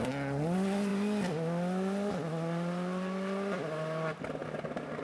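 Škoda Fabia rally car accelerating hard away through the gears. The engine pitch climbs, drops at two quick upshifts about one and two seconds in, and climbs again. The engine note cuts off about three and a half seconds in.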